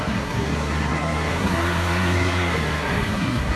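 Street traffic with a heavy vehicle's engine running close by: a steady low hum, with a faint whine that rises and falls.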